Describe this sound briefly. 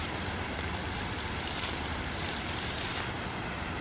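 Steady rush of splashing water from fountain jets, over a steady low rumble.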